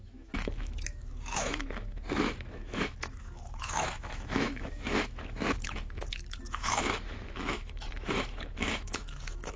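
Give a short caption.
A person biting and chewing crunchy Cheetos close to the microphone, with many quick, irregular crunches.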